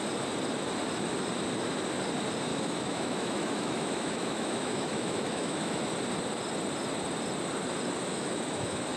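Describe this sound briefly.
Insect chorus: a continuous high trill over a steady background hiss.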